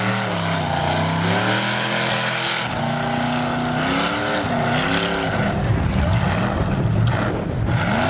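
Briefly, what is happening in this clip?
Mud truck's engine labouring through a deep mud pit while dragging a tire.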